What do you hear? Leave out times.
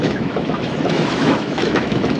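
Water slapping and lapping against the hull of a small drifting boat, with wind across the microphone. A few short, sharp slaps or knocks stand out.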